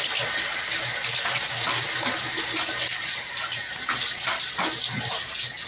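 Bathroom sink tap running hard into the basin, with irregular splashing as hands work in the stream.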